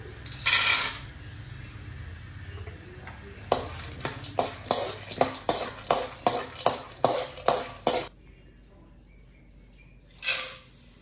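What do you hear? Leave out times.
A steel spatula scrapes and stirs ingredients in an aluminium kadai in quick repeated strokes.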